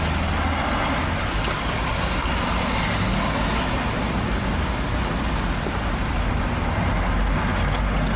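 Steady rumble of road traffic heard from inside a van's cabin, growing a little louder near the end.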